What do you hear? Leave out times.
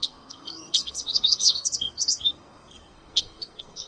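Songbirds singing.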